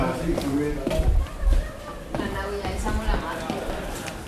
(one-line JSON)
{"title": "Calle Marx, Madrid, España - Faculty cafeteria (dinamic sound)", "date": "2018-11-29 19:15:00", "description": "This audio shows a walk through the faculty cafeteria.\nYou can hear:\n- Footsteps of the corridors before entering the cafeteria.\n- Door sound\n- Bustle of people\n- Laughter\n- Sound of glasses, plates, chairs crawling...\nGear:\nZoom h4n\n- Cristina Ortiz Casillas\n- Erica Arredondo Arosa\n- Daniel Daguerre León\n- Carlos Segura García", "latitude": "40.55", "longitude": "-3.70", "altitude": "724", "timezone": "Europe/Madrid"}